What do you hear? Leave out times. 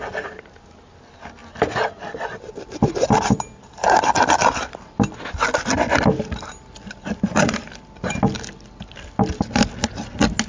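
Knife cutting raw chicken on a wooden chopping board: sharp taps of the blade on the board among wet slicing and rubbing of skin and meat.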